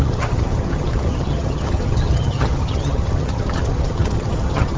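Light rain falling, with scattered individual drops ticking, as on umbrella fabric.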